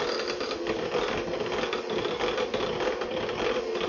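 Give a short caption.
KitchenAid electric hand mixer running steadily, its beaters churning cream cheese frosting in a glass bowl.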